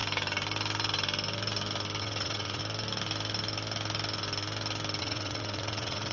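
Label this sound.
post driver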